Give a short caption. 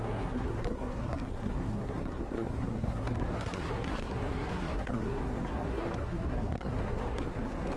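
Motor scooter's engine running at a steady cruising pitch while riding, with heavy wind noise buffeting the microphone.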